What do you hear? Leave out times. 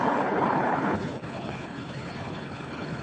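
City street traffic noise.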